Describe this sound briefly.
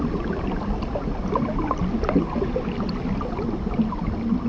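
Water trickling and bubbling in a small pool.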